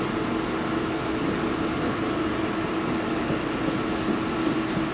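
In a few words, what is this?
machine hum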